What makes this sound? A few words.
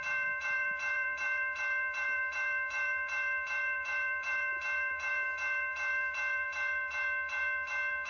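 crossing bell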